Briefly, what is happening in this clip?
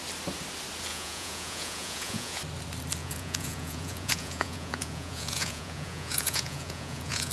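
A fixed-blade bushcraft knife carving a peeled green-wood stick: a dozen or so sharp, short cutting strokes at uneven intervals, some in quick pairs.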